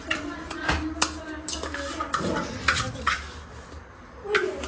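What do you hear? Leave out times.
A steel spoon clicking and clinking as yogurt is scooped from a tub and knocked off onto raw chicken pieces on a steel plate. About ten light, irregular knocks.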